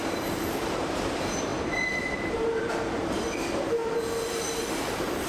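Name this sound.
subway train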